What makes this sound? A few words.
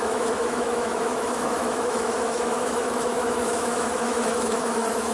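hornet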